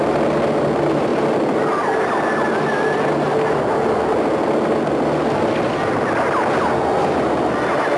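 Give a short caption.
Steady rumble and clatter of a heavy vehicle on a war-film soundtrack.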